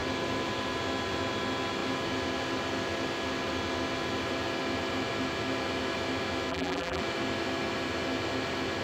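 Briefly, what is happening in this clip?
Steady machine hum made of several steady tones, unchanging throughout.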